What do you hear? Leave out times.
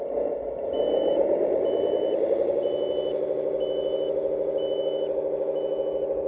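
Sound module of a scale RC Iveco 6x6 dump truck playing a diesel engine through its speaker.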